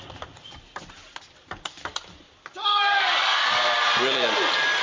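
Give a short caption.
Table tennis rally: a sharp hit.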